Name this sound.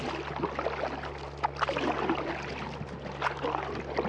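canoe paddle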